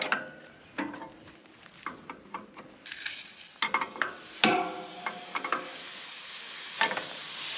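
Steel wrench clanking and clicking against the brass and steel fittings of a propane railcar's liquid hose coupling as it is loosened. About three seconds in, a steady hiss starts as pressurised propane vents from the loosened coupling.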